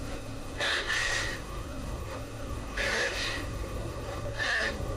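A person's breath drawn in sharply three times, about a second and a half apart: gasping breaths over a low steady hum.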